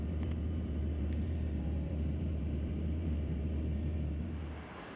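Steady low drone of an airliner cabin in flight, engine and airflow noise. It drops away sharply near the end.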